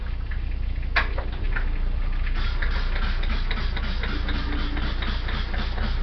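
Kitchenware being scrubbed by hand in a fast, even rhythm of short scratchy strokes, several a second, after a single sharp click about a second in.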